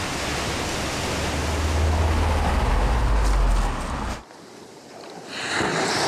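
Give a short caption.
Surf breaking and washing up a pebble beach in swells, with wind rumbling on the microphone.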